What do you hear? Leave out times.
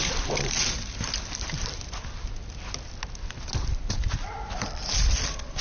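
Mountain bike ridden over snow, heard from a camera mounted on the bike.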